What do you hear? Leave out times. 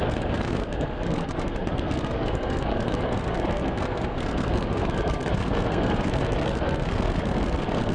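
Suzuki Burgman 650 maxi-scooter cruising steadily along a country road: a constant rush of wind and road noise over the microphone, with its parallel-twin engine running underneath.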